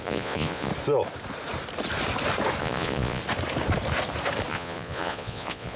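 A donkey's hooves and a man's feet shuffle on dry, stony ground while the donkey's hind leg is being handled, with many small scuffs and one sharp click near the end.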